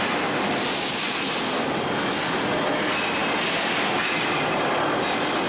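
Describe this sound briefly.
Rebar hot-rolling mill running: the roll stands and roller conveyor make a steady, loud mechanical din as a steel bar passes through, with short high metallic squeals now and then.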